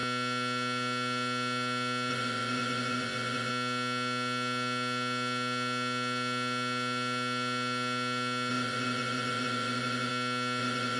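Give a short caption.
A steady, unchanging hum made of several held tones at an even level throughout.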